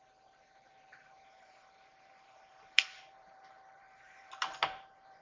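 Small clicks of makeup items being handled: one sharp click about two and a half seconds in, then a quick cluster of clicks about a second and a half later, over a faint steady electrical whine.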